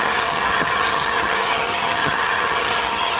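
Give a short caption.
Electric heat gun blowing steadily, a fan whine over a rush of air, used to heat-shrink window tint film so the flat film conforms to the curved glass.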